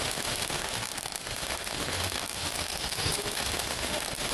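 Power Surge fountain firework burning: a steady hiss of spraying sparks thick with fast crackling.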